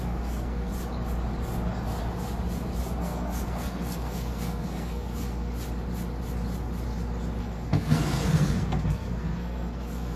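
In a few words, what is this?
room noise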